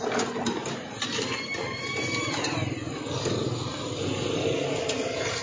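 Street traffic: motor vehicle engines running steadily, with a few sharp clicks early on and a faint high gliding tone about one and a half to two and a half seconds in.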